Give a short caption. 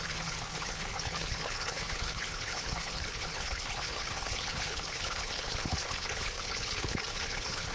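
A small, shallow stream trickling and babbling steadily as it pours over bedrock, with a single sharp click late on.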